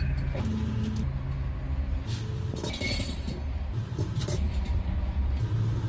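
A vehicle engine running at low revs, with light metallic clinks and a louder clatter about two and a half seconds in.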